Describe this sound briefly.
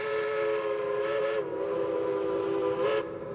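Steam locomotive chime whistles blowing.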